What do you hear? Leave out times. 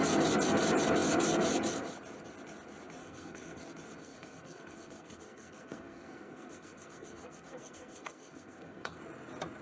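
Hand-sanding a steel knife blade clamped in a vise: a block rubbed rapidly back and forth along the blade, a fast, even scratching.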